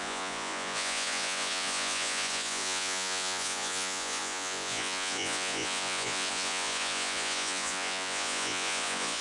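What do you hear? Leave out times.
Animals feeding on fresh greens.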